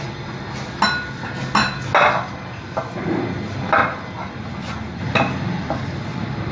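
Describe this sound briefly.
Glass mixing bowl clinking and knocking as soft dough is kneaded by hand in it: about six sharp, ringing clinks at irregular intervals.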